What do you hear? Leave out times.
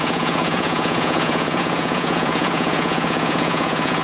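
Portable engine-driven rice thresher running hard with a loud, steady mechanical drone and rattle.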